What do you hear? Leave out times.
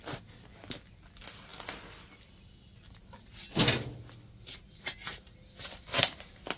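Steel shovel digging into packed soil: scattered scrapes and crunches of the blade in the dirt, with two heavier thuds.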